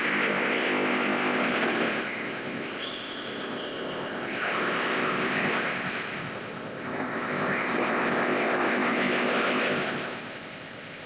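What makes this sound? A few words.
ocean waves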